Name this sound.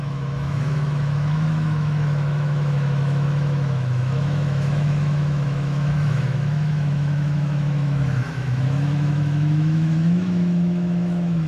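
car engine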